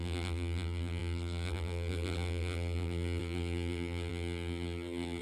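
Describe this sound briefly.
Off-road trophy truck driving over rough desert terrain, heard from inside the cab: the engine runs under knocks and rattles from the chassis over bumps.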